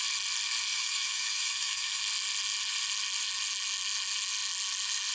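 FED 2 camera's mechanical clockwork self-timer running down after being set, a steady, quite loud buzzing whir from its escapement.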